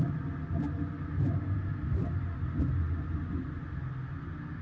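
Steady rumble of wind and water noise on a helmet camera's microphone aboard a Flying Junior sailing dinghy under way. About five short knocks come roughly half a second apart in the first three seconds.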